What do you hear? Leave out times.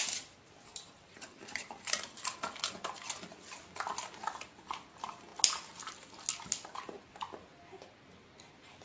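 Scattered small clicks, taps and shuffles as two dogs move about and mouth a soft fluffy toy.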